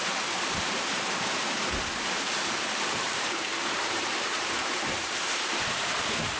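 Steady rushing of wind on the microphone and water along the hull of a sailing catamaran under way.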